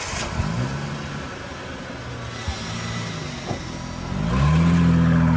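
Car engine revving. Its pitch climbs about half a second in and holds, then it revs up again and gets louder near the end.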